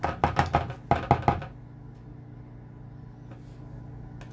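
A quick run of about eight sharp knocks as a spatula scrapes and taps chopped herbs out of a plastic container into a bowl, over within about a second and a half, then a steady low hum.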